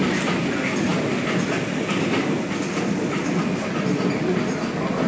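Steady, dense mechanical clatter made of many fast clicks.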